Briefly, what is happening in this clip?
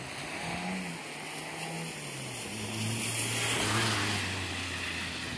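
Swollen floodwater of a river rushing past, a steady wash of noise.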